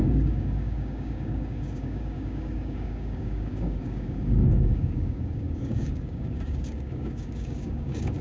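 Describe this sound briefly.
Diesel truck engine and road noise heard from inside the cab.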